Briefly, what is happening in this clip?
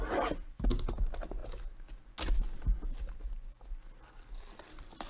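Plastic shrink wrap being torn and crinkled off a sealed cardboard box of trading cards, in irregular rustling bursts with handling knocks on the box.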